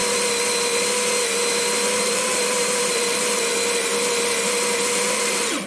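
Baratza Sette 30 conical burr grinder grinding espresso beans on a timed dose: a loud, steady motor whine that sags in pitch and stops about five and a half seconds in as the timer runs out.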